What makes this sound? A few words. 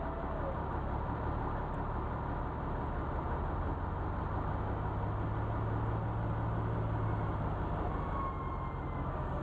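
truck engine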